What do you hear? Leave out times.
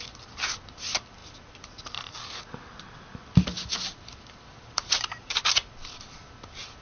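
A pink Cat's Eye ink pad rubbed and dabbed over the edges and face of a canvas: a string of short, scratchy swipes in irregular clusters.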